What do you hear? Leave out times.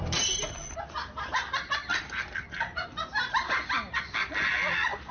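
Water splashing irregularly as large dogs charge and leap about in a shallow pond, with short high-pitched vocal sounds mixed in.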